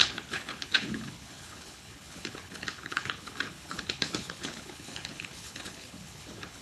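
Sheet of A4 paper handled and folded by hand: faint, irregular crinkles and taps as it is bent and creased.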